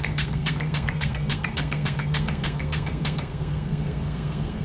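Rapid spritzes from a makeup setting spray's pump-mist bottle (Estée Lauder Set + Refresh Perfecting Makeup Mist), about seven short hissing puffs a second, stopping about three and a half seconds in, over a steady low hum.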